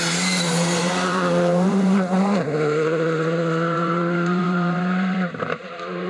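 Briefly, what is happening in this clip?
Skoda Fabia R5 rally cars' turbocharged four-cylinder engines driven hard on gravel in about four passes, the engine note climbing and stepping down with each gear change and lift. Loose gravel sprays from the tyres as the cars slide through the corners.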